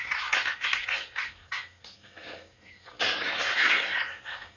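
Live audience laughing and clapping after a punchline, the clapping thinning out over the first couple of seconds, then a second swell of laughter and applause about three seconds in. Heard through the hiss and low hum of an old 8-track tape recording.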